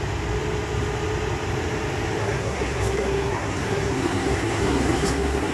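A heavy truck's engine running steadily: a low rumble with a steady hum held throughout.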